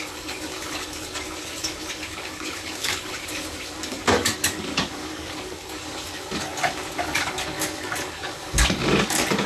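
Kitchen handling sounds: light clicks and knocks of dishes and utensils, with a sharper knock about four seconds in and a dull thud near the nine-second mark.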